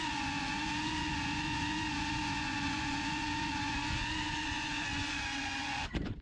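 GEPRC CineLog35 FPV cinewhoop's motors and propellers running in a steady whine that wavers slightly in pitch. About six seconds in, the drone sets down, the whine falls away and the motors cut off.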